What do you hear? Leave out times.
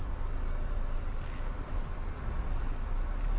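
Mahindra Thar's turbo-diesel engine running as the 4x4 drives over a rough dirt track, heard from inside the cabin as a steady low rumble with tyre and road noise.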